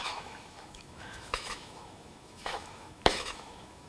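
A utensil clicking against a wooden salad bowl as chopped fruit is tossed together: a handful of separate clicks spread out, the loudest a little past three seconds in.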